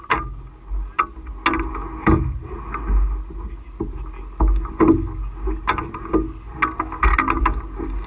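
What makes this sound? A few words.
aircraft handling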